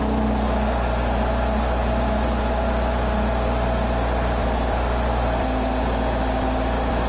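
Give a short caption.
1982 Pontiac Iron Duke 151 cubic-inch (2.5 L) pushrod four-cylinder with throttle-body fuel injection, idling steadily.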